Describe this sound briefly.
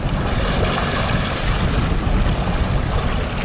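Strong wind buffeting the microphone over breaking, whitecapped waves rushing past a sailing yacht in a rough, confused sea.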